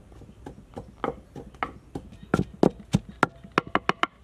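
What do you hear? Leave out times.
Wooden pestle pounding in a clay mortar, crushing shallots and garlic into a paste.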